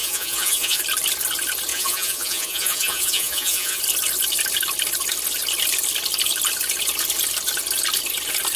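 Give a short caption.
Aquarium water trickling and dripping steadily.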